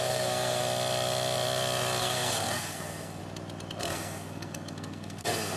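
Craftsman two-stroke gas chainsaw running at high revs. About halfway through, its speed drops and wavers as the chain bites into a fallen branch, then it revs back up near the end.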